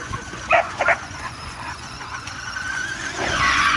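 A dog barks twice in quick succession about a second in. Then comes the thin, steady whine of a remote-control car's electric motor, with a louder rushing noise rising near the end.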